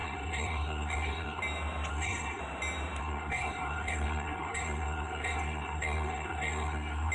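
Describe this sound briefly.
Maine Central (Pan Am Railways) diesel locomotive 518 approaching a grade crossing, its engine rumbling low and steady. It sounds its multi-note air horn for the crossing.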